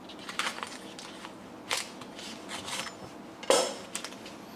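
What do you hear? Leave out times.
Chef's knife slicing Chinese sausage on a wooden cutting board.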